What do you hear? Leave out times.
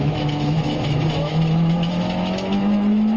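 Renault Clio Ragnotti Group A rally car's four-cylinder engine, heard from inside the cabin. It runs at a steady raised idle.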